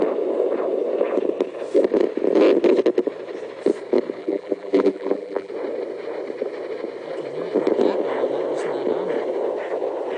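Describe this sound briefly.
Portable fetal Doppler ultrasound unit's speaker output: a loud rushing noise broken by many clicks and scrapes as the gel-covered probe is moved over a pregnant Airedale terrier's belly, searching for a puppy's heartbeat.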